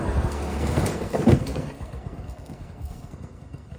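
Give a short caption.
Small motor scooter engine revving with a rising pitch.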